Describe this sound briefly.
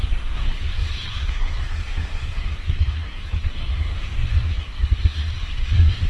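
Wind buffeting the microphone on a downhill ski run, over the hiss of skis sliding on snow that swells and fades again and again.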